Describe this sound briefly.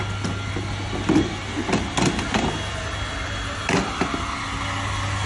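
Handheld heat gun blowing with a steady hiss, with a low hum underneath. Several sharp knocks and clicks cut through.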